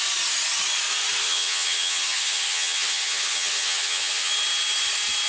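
DeWalt cordless drill running steadily with a wire whisk in its chuck, whipping heavy cream in a bowl. Its motor whine dips slightly in pitch and recovers a couple of times as the trigger is eased.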